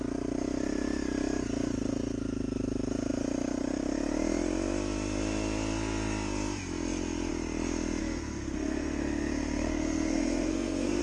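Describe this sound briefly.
Honda CRF250L's single-cylinder four-stroke engine running hard off-road, its revs rising and falling over and over with the throttle, with a few short dips where the throttle closes.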